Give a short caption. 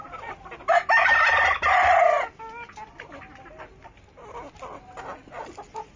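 A flock of chickens clucking softly as they feed.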